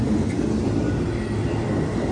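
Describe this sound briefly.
CSX intermodal freight train's double-stack well cars and trailer-carrying spine cars rolling past with a steady rumble of steel wheels on the rails.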